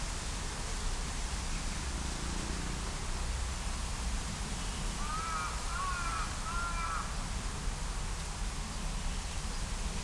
Ichimiyake Yasu-shi, Shiga-ken, Japan - Japanese bush warbler
Japanese bush warbler (uguisu, 鶯), pheasant (kiji, キジ), crow (karasu, カラス), and traffic sounds recorded on a Sunday afternoon with a Sony PCM-M10 recorder and Micbooster Clippy EM172 stereo mics attached to a bicycle handlebar bag.